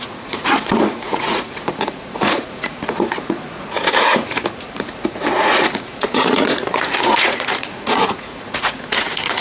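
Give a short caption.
A cardboard trading-card box being handled and opened by hand: irregular crinkling and tearing of wrapping and card stock, with scattered sharp clicks and taps.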